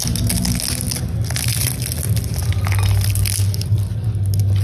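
A sugar-dusted crepe roll filled with black sticky rice being torn apart by hand: a run of quick crackling, crinkly tearing sounds. A low steady hum runs underneath.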